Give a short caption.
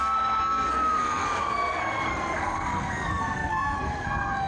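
Fire truck sirens on a code 3 response: a siren winds slowly down, climbs back up, holds and winds down again.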